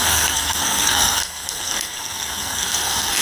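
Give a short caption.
Vegetables frying in a kadhai on a high gas flame, a steady hiss of sizzling.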